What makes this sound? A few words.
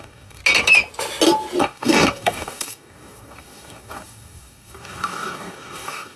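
spoon in mug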